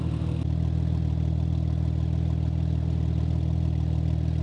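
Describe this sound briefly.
Porsche 911 GT2 RS Clubsport 25's 3.8-litre twin-turbo flat-six idling steadily at a constant, even pitch from its twin centre exhaust tips.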